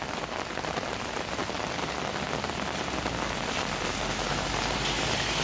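Heavy rain falling steadily on a paved road. About halfway through, a low rumble from a pickup truck driving up the wet road joins it and grows a little louder.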